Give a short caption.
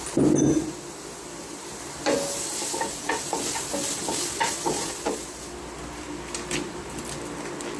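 Chopped onion and garlic frying in hot oil in a nonstick wok.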